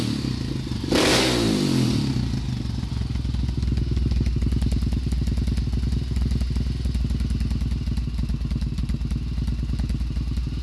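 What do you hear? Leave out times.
Vertemati 500 four-stroke single-cylinder motocross engine idling.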